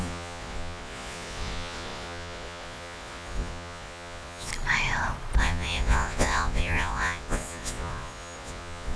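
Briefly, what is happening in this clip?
A woman whispering close to the microphone in short, breathy phrases, with a few small clicks between them.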